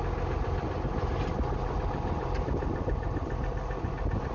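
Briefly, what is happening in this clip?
Medium-duty tank truck's engine idling steadily.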